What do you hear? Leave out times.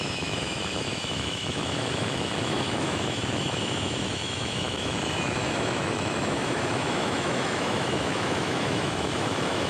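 Angle grinder with a thin abrasive cut-off disc cutting through steel square tube: a steady high whine over harsh grinding noise.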